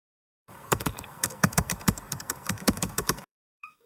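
A quick, uneven run of light clicks and taps, starting about a second in and stopping about half a second before the end.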